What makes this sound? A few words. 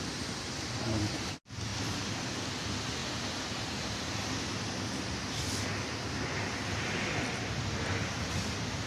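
hiss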